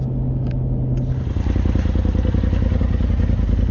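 Steady road hum inside a moving pickup's cab, then, from about one and a half seconds in, a Polaris RZR Turbo side-by-side's engine running at idle with a rapid, even pulse.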